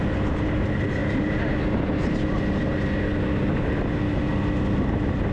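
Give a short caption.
A 4x4's engine and drivetrain running steadily under way: a constant low drone and rumble, with a faint high whine over it.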